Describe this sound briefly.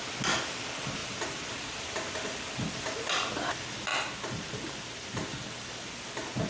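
Mayonnaise squirting from a plastic squeeze bottle.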